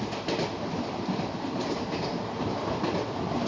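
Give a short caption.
Express train running at speed, heard from a passenger coach window: a steady rumble and rush of wheels on the track, with irregular clacks over the rail joints.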